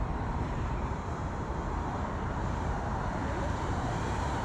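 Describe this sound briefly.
GEPRC CineLog35 FPV quadcopter's motors whining in flight, the pitch wavering up and down as the throttle changes, faint over a steady low rumble.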